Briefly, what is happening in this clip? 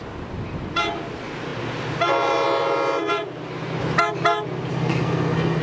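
Coaster F40 diesel locomotive sounding its multi-tone air horn in a series of blasts.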